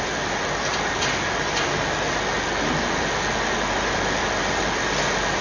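Steady room noise in a pause without speech: an even hiss with a low hum underneath and a few faint ticks.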